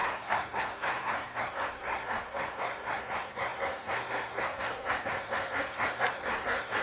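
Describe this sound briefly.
Southern Railway 2-8-0 steam locomotive #154 working toward the listener, its exhaust chuffing in a quick, even rhythm that grows steadily louder as it approaches.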